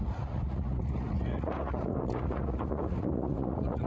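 Strong gusty wind buffeting the camera microphone, a loud, steady low rumble.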